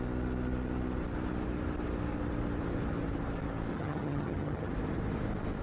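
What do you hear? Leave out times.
Bajaj Pulsar 125's single-cylinder engine pulling at highway speed.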